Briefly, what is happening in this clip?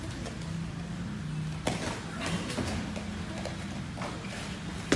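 Scattered thuds and slaps of barefoot sparring on foam mats: feet stamping and gloved blows landing.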